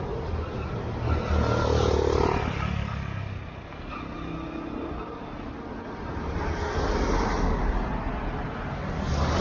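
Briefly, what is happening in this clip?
Road traffic: vehicles passing one at a time on an open road, each swelling and fading away, about five in all, with quieter gaps between.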